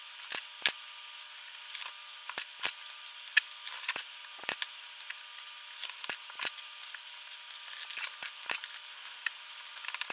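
Handling noise of stretchy self-fusing plastic tape being stretched and wrapped around a power cord's wires: irregular crackles and sharp clicks, a few of them louder, scattered throughout.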